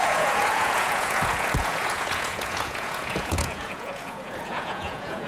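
Studio audience applauding, the applause slowly dying away, with a couple of short knocks about one and a half and three and a half seconds in.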